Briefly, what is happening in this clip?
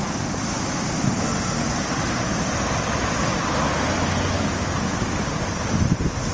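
Steady high, even buzz of a cicada chorus in the trees over constant city traffic noise.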